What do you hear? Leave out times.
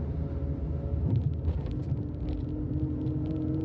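Car engine and road rumble heard from inside the cabin while driving slowly, the engine hum rising and falling in pitch with speed.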